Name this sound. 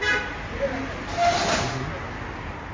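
car horn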